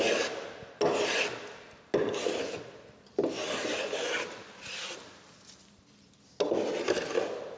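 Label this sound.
block plane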